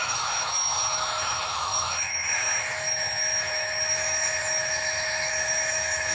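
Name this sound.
air pump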